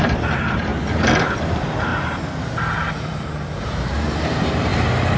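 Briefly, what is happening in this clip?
Engine of a snow-removal vehicle running steadily.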